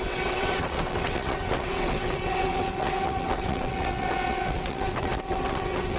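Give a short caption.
Passenger train running at speed, heard from a coach window: a steady rush of wheel rumble and wind on the microphone.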